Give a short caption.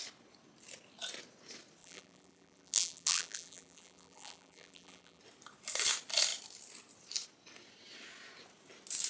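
Crisp, hollow panipuri (golgappa) shells crunching and crackling, close-miked, as they are cracked open and chewed.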